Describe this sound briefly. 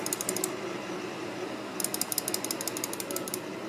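Computer mouse clicking: a few single clicks.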